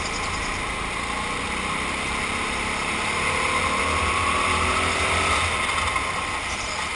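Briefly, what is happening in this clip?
Indoor racing kart's motor heard from the driver's helmet.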